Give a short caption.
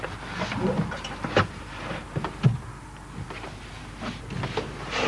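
Scattered knocks and clicks of a man handling and climbing into the open tube-frame cockpit of an MW7 homebuilt light aircraft.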